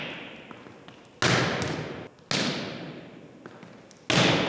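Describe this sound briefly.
Volleyball being struck again and again in a passing drill, a hand hitting the ball and forearms passing it back.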